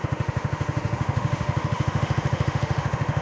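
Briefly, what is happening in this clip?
A motor running steadily at constant speed: a fast, even low throb with a thin steady whine over it.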